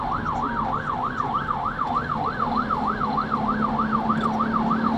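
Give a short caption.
Fire engine's siren heard from inside the cab.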